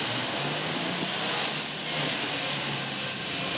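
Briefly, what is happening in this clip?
Car driving along a rain-wet road, heard from inside the cabin: a steady engine hum under a continuous hiss of tyres on the wet surface.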